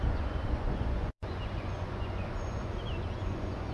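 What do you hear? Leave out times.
Outdoor background noise with a steady low rumble and faint, scattered bird chirps.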